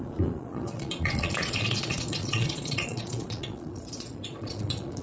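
Whole cloves and green cardamom sizzling and crackling in hot ghee, being fried briefly to temper the ghee. The crackle picks up about half a second in and dies down toward the end.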